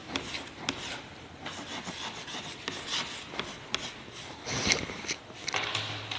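Chalk scratching and tapping on a chalkboard as a line of words is written, in short strokes with small ticks. A louder rustle comes about four and a half seconds in.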